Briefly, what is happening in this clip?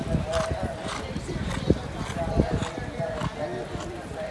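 Hoofbeats of a horse cantering on sand footing, heard as scattered soft knocks, with people's voices talking in the background.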